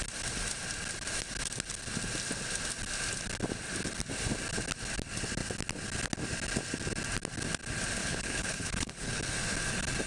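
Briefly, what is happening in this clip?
Thunderstorm wind and rain noise near a tornado.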